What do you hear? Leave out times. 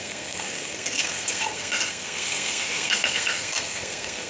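Sliced onions frying in oil in a kadhai, a steady sizzle, while a metal spatula stirs them and scrapes and taps against the pan now and then.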